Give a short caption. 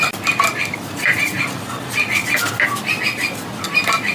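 Scattered light clicks and taps of a paintbrush working against a small metal can and the wooden slats.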